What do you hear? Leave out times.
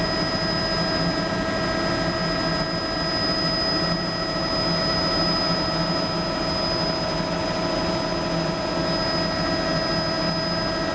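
Bell 206B-III JetRanger III helicopter in level flight, heard from inside the cabin: a steady, loud drone of rotors and turbine with a constant high whine, unchanging throughout.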